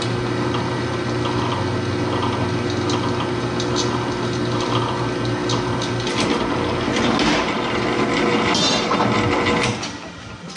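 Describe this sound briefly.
Floor-standing drill press motor switched on and running steadily while drilling a flat steel bar.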